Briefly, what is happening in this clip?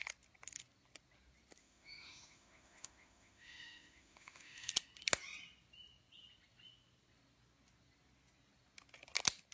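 Black cockatoo cracking a walnut shell with its beak: irregular sharp cracks, between scraping and crunching of shell, with a few short chirps.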